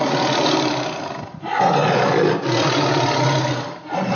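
Tiger roaring several times in a row, each roar rough and loud.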